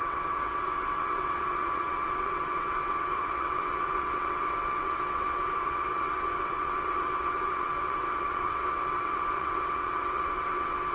Post Box, Malton, UK - the defibrillator in the telephone box ...
the defibrillator in the telephone kiosk ... pair of j r french contact mics to olympus ls 14 ...